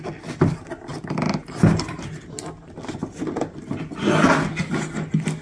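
Hard plastic headlight housing being handled: a few light clicks and knocks, one sharper knock about two seconds in, and short stretches of rubbing and rustling against the hands.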